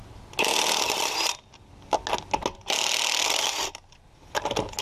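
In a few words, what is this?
impact wrench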